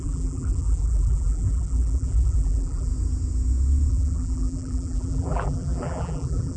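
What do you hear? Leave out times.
A steady, high-pitched buzzing of insects.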